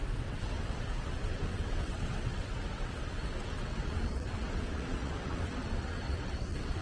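Steady low rumble of city traffic and idling vehicles, with no distinct single event, and a faint thin high whine through the middle.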